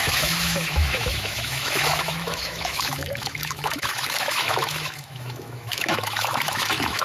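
Water poured from a metal jug splashing into a steel basin of raw liver. Then come the sloshing and swishing of hands rubbing and lifting the meat in the water, with a brief quieter spell about two-thirds of the way in.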